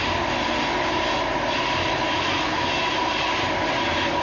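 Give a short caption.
Electric motor driving a heavy flywheel through a V-belt and pulley, running steadily at about 1000 rpm with a steady whine.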